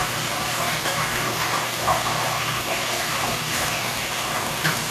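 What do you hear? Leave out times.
Pork leg deep-frying in a pot of hot oil for crispy pata: a steady sizzle with scattered pops and crackles.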